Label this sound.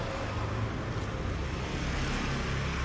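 vehicle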